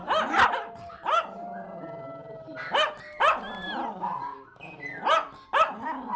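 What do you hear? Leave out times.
Small dogs, Chinese cresteds and a Yorkshire terrier, barking sharply again and again, about ten barks.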